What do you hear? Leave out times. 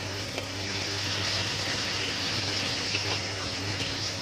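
Puri frying in hot ghee in a wok: a steady sizzle, with a few faint ticks and a steady low hum underneath.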